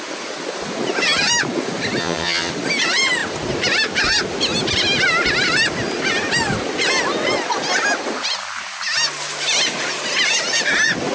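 A flock of seagulls calling constantly, many short rising-and-falling cries overlapping one another as the birds crowd in to be fed.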